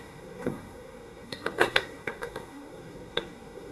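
Clicks and light plastic knocks of rechargeable AA batteries being pressed into the spring contacts of a plastic battery compartment. A sharp click comes right at the start, then several lighter clicks, bunched about halfway through.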